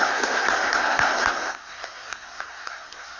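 Audience applause at the end of a lecture, dense at first, then dropping off abruptly a little under two seconds in to a few scattered claps.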